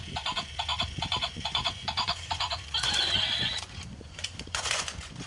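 Recorded horse sound from a toy: a quick clip-clop of galloping hooves, about four beats a second, then a short whinny about two and a half seconds in.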